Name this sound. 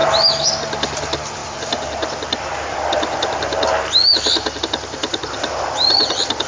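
bird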